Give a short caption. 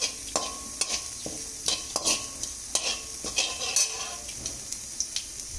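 Mustard and cumin seeds sizzling in hot sesame oil in a kadai.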